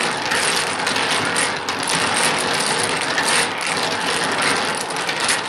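Double-six dominoes being shuffled ("washed") face down by hand on a wooden table: a continuous clatter of tiles clicking and sliding against one another, dying away near the end.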